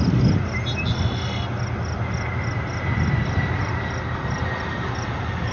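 Bombardier CRJ regional jet's twin rear-mounted turbofans heard across the airfield as it rolls along the runway: a steady low rumble, heaviest in the first half second, with a faint high whine. Faint short high chirps repeat about three times a second throughout.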